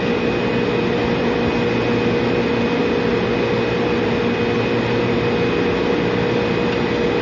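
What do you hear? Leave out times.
Steady machinery hum with a constant whine, as in a running ship's refrigeration machinery space.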